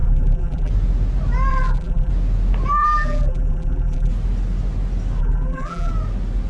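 A domestic cat meowing three times, each call rising and then falling in pitch; the middle one, about three seconds in, is the loudest. A low steady hum runs underneath.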